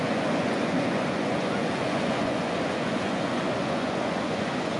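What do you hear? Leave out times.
Ocean surf breaking and washing up a sandy beach, a steady rushing wash with no single crash standing out.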